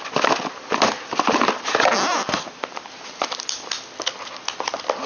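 A cardboard tablet box being opened by hand, with a paper leaflet handled inside: irregular rustling and scraping of cardboard and paper, then a string of light clicks and taps in the second half.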